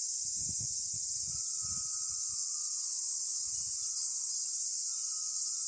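Steady high-pitched chorus of cicadas, with faint ringing from glass wind chimes stirred by the breeze now and then and a few low gusts of wind on the microphone.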